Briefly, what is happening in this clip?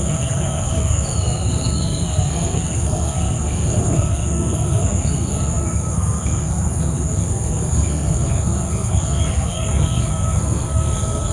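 Outdoor ambience: a steady high-pitched insect drone, with scattered bird chirps now and then over a constant low rumble.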